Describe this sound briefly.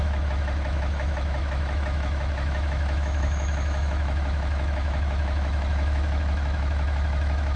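International 966 Farmall tractor engine running steadily at idle.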